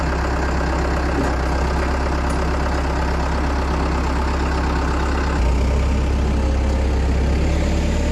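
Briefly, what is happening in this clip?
JLG telehandler's diesel engine running steadily at idle.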